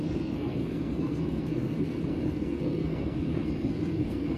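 Steady rumble of an airliner rolling along a wet runway, engine and wheel noise heard from inside the passenger cabin, with a low steady hum throughout.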